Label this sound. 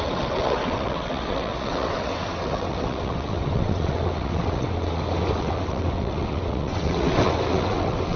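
waves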